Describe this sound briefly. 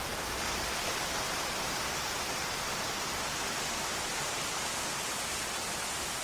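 Steady outdoor ambience: an even, soft hiss with no distinct events, tones or voices.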